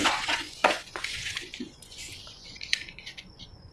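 A few faint, light ticks and a soft rustle over a quiet room, from a paper blouse pattern being handled and laid on cloth.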